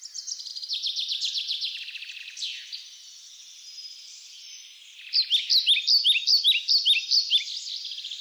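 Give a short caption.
Songbirds singing faintly.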